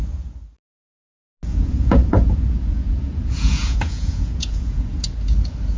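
Screwdriver clicking and knocking against the plastic tailgate trim while the trim panel's screws are undone: two sharp knocks a couple of seconds in, then a short rustle and a few light ticks, over a low rumble.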